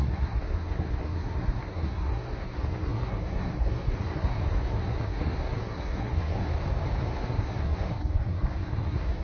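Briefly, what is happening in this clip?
Heavy surf breaking and washing in over a beach, a continuous deep rumble of waves and foam, with wind buffeting the microphone.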